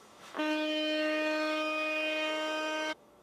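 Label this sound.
tone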